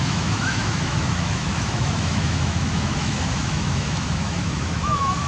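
Steady wind noise buffeting the microphone, a low rumble under an even hiss, with a few faint short high whistles and one longer one near the end.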